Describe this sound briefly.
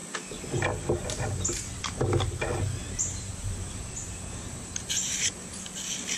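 Metal clicks and snaps of a Leatherman Wave+ multitool being handled, its tools folded open and shut.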